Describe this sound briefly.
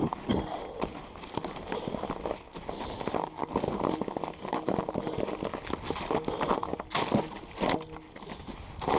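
Mountain bike clattering over a rocky trail: a rapid, irregular run of knocks and rattles as the tyres hit the rocks and the bike jolts over them.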